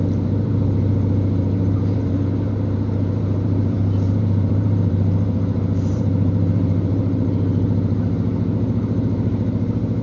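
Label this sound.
boat engine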